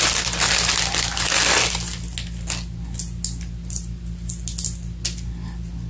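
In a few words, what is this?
plastic wrapping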